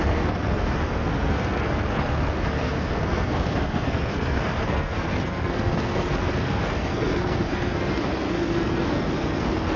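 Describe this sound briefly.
Steady, heavy wind rush on the camera's microphone from a motorcycle at speed on track.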